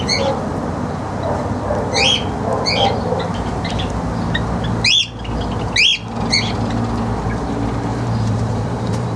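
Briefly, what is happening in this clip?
Aviary birds calling: repeated short, high chirps in clusters of two or three, with fainter lower calls underneath.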